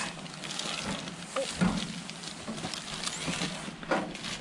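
Handling noise from a rolled inflatable paddleboard being unrolled in its clear plastic wrapping: the plastic rustles, with a dull thump a little under two seconds in and a smaller one near the end.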